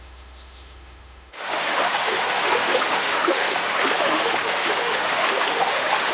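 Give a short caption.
Frigatebirds calling at a nesting colony: two short calls, with a faint high thin tone under them.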